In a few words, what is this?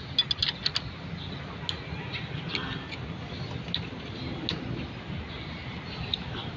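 hand tools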